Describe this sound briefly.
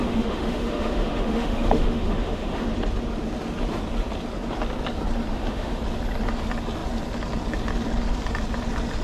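Road noise inside a moving car: a steady rumble of tyres and engine with a low hum, broken by scattered knocks and rattles.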